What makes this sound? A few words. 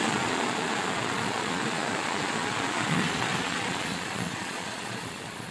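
ocean waves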